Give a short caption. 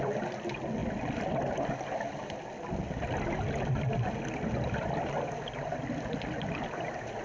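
Underwater ambience heard through a diving camera's housing: scuba divers' exhaled bubbles gurgling and rushing continuously, muffled and fluctuating.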